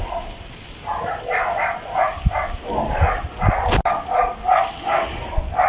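An animal calling over and over in quick succession, about three or four short calls a second, starting about a second in.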